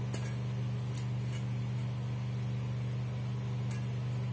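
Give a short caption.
A steady low hum with a few faint, light clicks and clinks scattered through it.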